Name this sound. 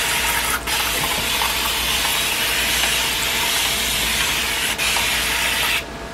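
spray bottle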